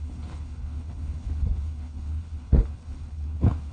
Sound effects > Objects / House appliances
Plushy Plop
The sound of a plushy or pillow hitting another squishy surface.
beans, dropping, pillow